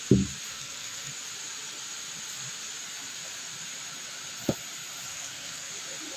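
Steady hiss, with a short vocal sound just under half a second in and a single sharp tap about four and a half seconds in.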